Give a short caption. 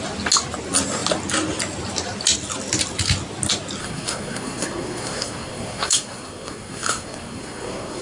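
Close-miked chewing and wet mouth smacks of a person eating rice with chicken curry by hand. Irregular sharp clicks run throughout, along with the sound of fingers mixing rice on a metal plate.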